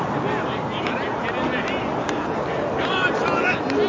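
Indistinct overlapping voices of players and spectators across an open field, with a few louder calls near the end.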